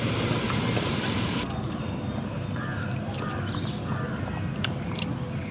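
Outdoor rural ambience: a steady high-pitched insect drone over a low background hiss, with a few short bird chirps about two and a half to three and a half seconds in and scattered faint clicks.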